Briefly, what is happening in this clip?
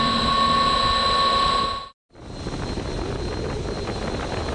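Wind tunnel airflow rushing steadily past a race car, with several steady whining tones over the rush.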